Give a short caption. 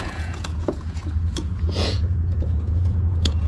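Rustling and sharp clicks of hands working wiring and a plastic zip tie.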